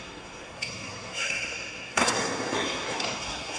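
Badminton rackets hitting a nylon Yonex Mavis 350 shuttlecock during a doubles rally: three sharp hits about a second or two apart, the loudest about halfway through, each ringing briefly in a large hall.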